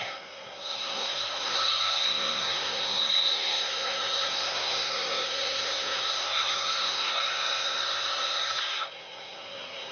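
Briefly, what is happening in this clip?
Makita 36V brushless cordless track saw running with a steady whine as it cuts across a plywood panel along its guide rail.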